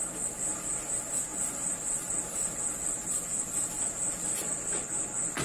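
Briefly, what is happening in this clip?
Whiteboard being wiped with a handheld duster, under a steady high pulsing trill that carries on throughout.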